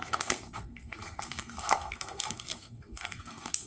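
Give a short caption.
Printed lid being peeled and crinkled off a single-serve plastic cereal cup: a dense, irregular run of sharp crackles and clicks.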